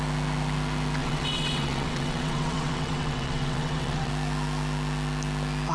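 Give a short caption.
Steady electrical mains hum and buzz, a drone of fixed low tones that never changes.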